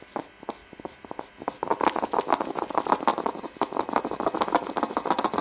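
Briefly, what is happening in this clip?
Hedgehog sniffing and snuffling as it forages, in short huffs.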